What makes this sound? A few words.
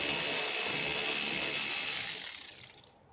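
power ratchet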